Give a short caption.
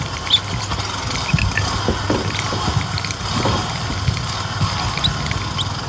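Newly hatched ducklings peeping in scattered short, high cheeps over a low background rumble.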